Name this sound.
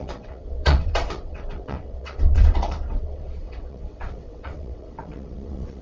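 washing machine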